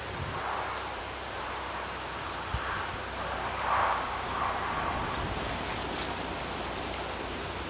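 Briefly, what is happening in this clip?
Field insects singing in one steady, unbroken high-pitched drone, over a low outdoor rumble with a few soft thumps.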